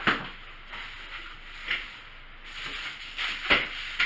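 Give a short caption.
Paper food bags and wrappers rustling and crinkling as they are handled, with a few sharp clicks and knocks in between.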